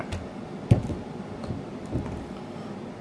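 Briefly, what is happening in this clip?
Tableware sounds: a light tap.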